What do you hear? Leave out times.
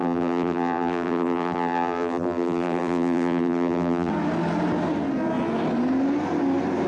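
Several Lightning Sprint race cars running together on a dirt oval. Their engines overlap, each pitch rising and falling again and again as the drivers accelerate and lift around the track.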